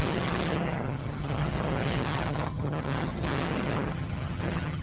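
Wind buffeting the camera's microphone during a fast downhill ski run, mixed with the hiss of skis running through powder snow; the hiss rises and falls with the turns.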